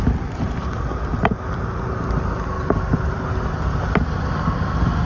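Outdoor parking-lot ambience: a steady low wind rumble on the microphone, a faint steady hum through the middle, and three sharp clicks about a second and a half apart.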